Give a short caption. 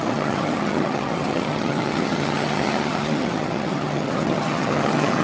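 Sea surf washing against a rocky shore: a continuous rush that swells a few times.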